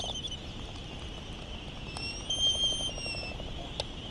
United States Minor Outlying Islands - Laysan albatross soundscape ...
Laysan albatross soundscape ... Sand Island ... Midway Atoll ... recorded in the lee of the Battle of Midway National Monument ... open lavalier mics either side of a furry covered table tennis bat used as a baffle ... laysan calls and bill rattling ... very ... very windy ... some windblast and island traffic noise ...
19 March 2012, 16:10